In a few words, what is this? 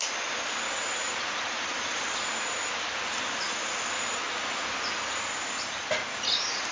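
pruning shears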